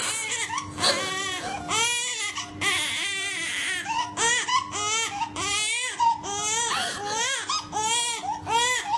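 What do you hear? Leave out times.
A newborn baby crying in short, repeated rising-and-falling wails, the first cries after a birth.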